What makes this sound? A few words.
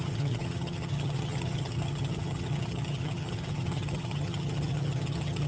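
car engine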